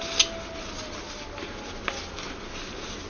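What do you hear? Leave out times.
Hands pressing and crumbling dry grey powder and its clumps.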